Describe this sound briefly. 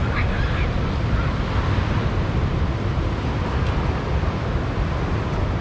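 Steady wind rumbling on the microphone over the even rush of surf.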